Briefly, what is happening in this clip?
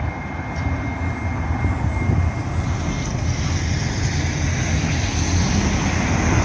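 City buses, among them an articulated Qlink bus, driving past close by: engine and tyre noise that swells and fades as each one passes.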